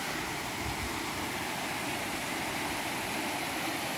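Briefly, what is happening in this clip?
A steady rushing noise that grows slowly louder.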